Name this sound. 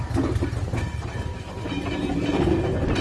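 steam locomotive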